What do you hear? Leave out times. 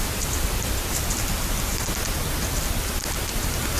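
Wild turkeys stepping and pecking in dry leaf litter: scattered light clicks and rustles over a steady low hum.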